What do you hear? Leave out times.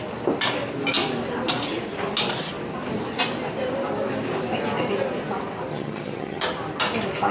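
A metal wok spatula stirring and scraping food in a metal wok over a steady cooking noise.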